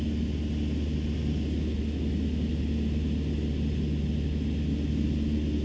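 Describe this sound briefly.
Cessna 150's Continental O-200 four-cylinder engine and propeller droning steadily in flight, heard inside the cabin.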